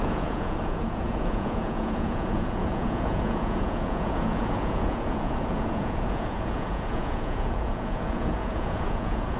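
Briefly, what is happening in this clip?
Steady road noise of a car driving: a continuous, even rush of tyres on the road and engine.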